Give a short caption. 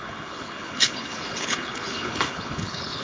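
A small short-handled spade digging into loose soil.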